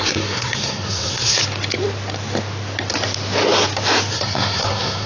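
Small irregular clicks and taps of fingers and a plastic hook working rubber bands over the pegs of a plastic loom, with a short soft puff, like a breath or sniff, about three and a half seconds in.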